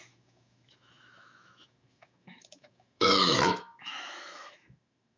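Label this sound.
burp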